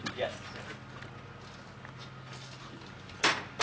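A door being opened: two sharp knocks from the latch and door close together near the end, over a steady low hum.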